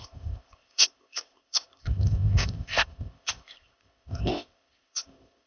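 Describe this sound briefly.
Close-miked chewing and crunching of grilled tuna jowl eaten by hand, with sharp mouth clicks and smacks.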